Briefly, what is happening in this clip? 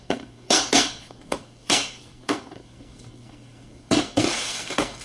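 Snap-lock lid of a plastic food storage box being pressed on and its latches clicked shut.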